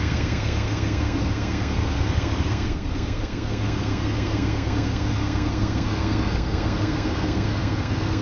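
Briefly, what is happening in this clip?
A steady hiss of rain and wet street noise.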